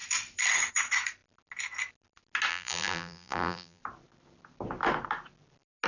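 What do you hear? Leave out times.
Small metallic clicks and taps as a bolt is seated in an electric drill's keyed chuck and the chuck key is turned to tighten the jaws.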